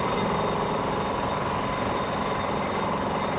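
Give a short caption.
Steady wash of wind and breaking surf.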